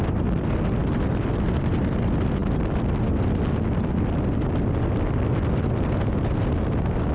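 Vehicle driving on a rough dirt road: a steady, heavy rumble of engine and tyres, with wind buffeting the microphone.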